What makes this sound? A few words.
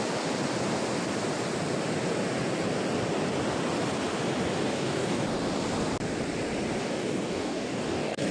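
surf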